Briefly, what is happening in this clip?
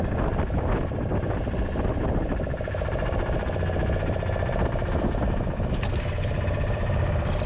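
Small fishing boat's engine running steadily, a constant hum that does not change pitch.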